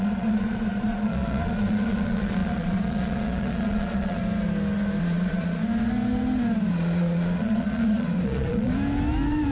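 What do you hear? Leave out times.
FPV freestyle drone's electric motors whining, the pitch repeatedly rising and falling with throttle changes.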